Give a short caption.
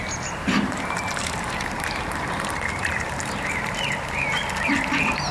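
Small birds chirping and calling all through.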